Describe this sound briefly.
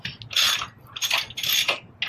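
Metal-on-metal work at a car's front wheel hub and brake rotor.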